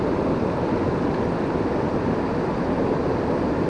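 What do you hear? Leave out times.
Steady rushing of a river running high and fast in flood.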